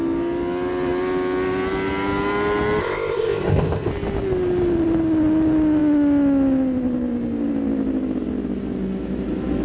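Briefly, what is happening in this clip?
2016 Kawasaki ZX10R's inline-four engine at track speed, its pitch climbing as it pulls hard and sinking as it slows.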